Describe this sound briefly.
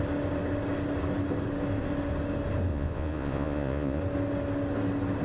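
Nishitetsu 5000 series electric train running, heard from inside the car: a steady rumble of wheels on rail with a motor and gear whine.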